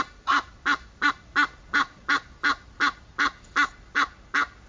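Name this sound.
goose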